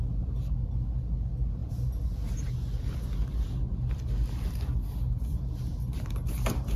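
A cat batting a cloth toy mouse about on a wooden floor: scattered light taps and scrapes of paws and toy, with one sharper click about six seconds in, over a steady low rumble.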